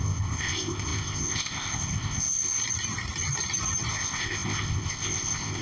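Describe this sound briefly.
Interior ride noise of a New Flyer XN40 city bus under way: the Cummins Westport L9N natural-gas engine and Allison automatic transmission run under a steady low rumble mixed with road noise.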